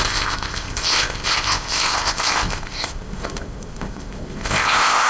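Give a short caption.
Foil trading-card pack wrappers crinkling and tearing as Topps Chrome football packs are ripped open, in repeated short bursts.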